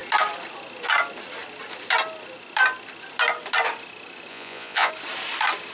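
Small ukulele plucked one note at a time: about ten sparse, unevenly spaced notes, each a sharp pluck with a brief ring.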